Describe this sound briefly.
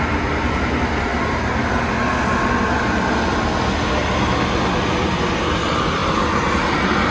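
Two Siemens Charger diesel locomotives running while the train stands at the platform: a steady low engine rumble and hum.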